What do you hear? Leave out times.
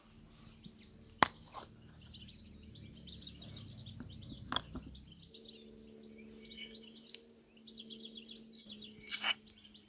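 Metal clinks and taps from scooter variator and torque-driver parts being handled and fitted.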